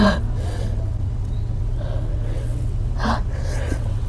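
A woman gasping and breathing hard through her open mouth from the burn of extra-spicy noodles, with one short sharp gasp just after the start and another about three seconds in. A steady low hum runs underneath.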